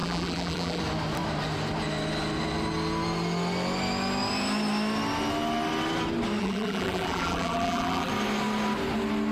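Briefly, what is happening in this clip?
Schnitzer BMW 320 Turbo Group 5 race car's turbocharged four-cylinder engine under hard racing load, heard from inside the cockpit.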